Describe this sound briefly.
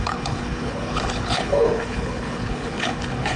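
Scattered small clicks and light taps of plastic cosmetic packaging being handled: compact cases and wrapped items turned over and set down.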